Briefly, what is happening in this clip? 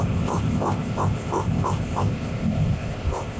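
Pen scratching on paper while sketching: one longer drawn stroke.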